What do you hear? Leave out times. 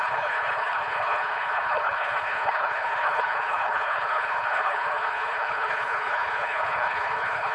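Märklin H0 model electric locomotives running slowly on the layout: a steady whirring hum of the motors and wheels on the track, with one steady tone running through it.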